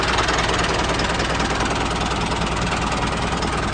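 Mini tractor engine running steadily at an even speed, with a fast, fine knock.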